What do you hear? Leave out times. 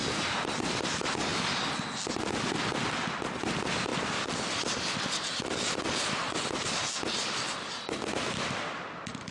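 Consumer firework cakes firing in rapid succession.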